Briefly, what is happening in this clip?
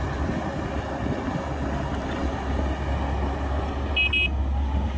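Diesel engines of a CAT 312 excavator and a Hyundai dump truck running at a worksite.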